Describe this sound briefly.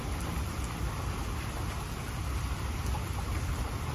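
Steady rain falling outdoors, an even hiss with a low rumble underneath.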